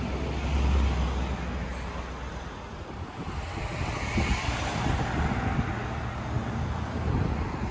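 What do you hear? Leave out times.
Wind gusting on the microphone, with cars passing now and then on the two-lane highway alongside.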